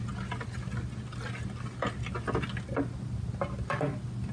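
A spoon stirring a glue-and-water mixture in a clear bowl, with a few light clinks and knocks against the bowl, the loudest pair about four seconds in.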